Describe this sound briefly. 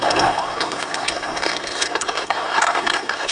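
Scattered clicks and light metal-on-metal taps from hand tools and the moving parts of a cast-iron manual rebar cutter, over a faint steady hum.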